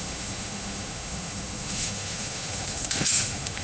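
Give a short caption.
Scattered light clicks and clinks of metal parts being handled as an angle grinder is fitted and bolted into its cut-off stand, about a dozen in all, over a steady background hum.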